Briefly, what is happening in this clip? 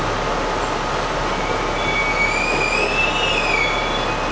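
Inside a moving New York City subway car, an R62A on the 1 train: a steady rumble and rattle of wheels on track.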